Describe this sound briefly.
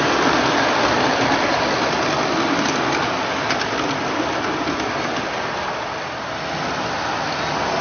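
O scale model train running on the layout, a steady rolling rumble of metal wheels on the rails with fine clicks from the track.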